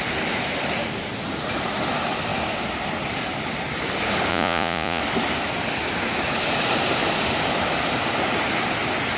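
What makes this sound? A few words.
waves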